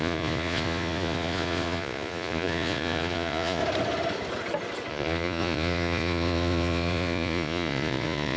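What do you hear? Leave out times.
Heavily loaded motorcycle engine revving up and down repeatedly as the bike works its way over a rough, rutted climb, with the engine note dropping briefly a few times.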